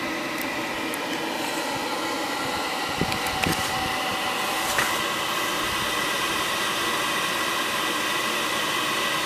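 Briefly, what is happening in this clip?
TSK HAS-20 Multi Dryer electric hot-air generator switched on: its blower starts at once and runs steadily with a whine of several steady tones over an airy hiss.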